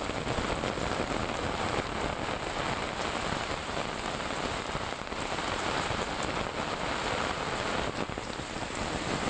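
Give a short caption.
Heavy rain falling steadily on a paved path and foliage, an even hiss of rain.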